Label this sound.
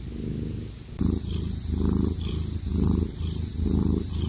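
cat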